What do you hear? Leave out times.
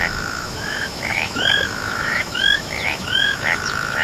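Frogs calling at a pool.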